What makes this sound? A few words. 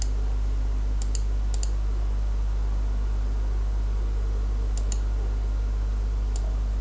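computer mouse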